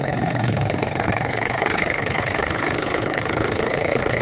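Battery-powered miniature walking tractor's mock single-cylinder diesel engine chugging steadily with a fast, even knock, as the toy tractor drives itself forward towing its small cart.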